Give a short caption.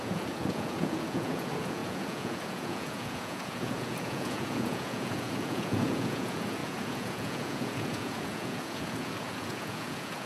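Steady rain.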